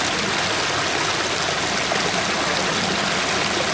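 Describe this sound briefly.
Water of a small stream flowing, a steady, even rush with no breaks.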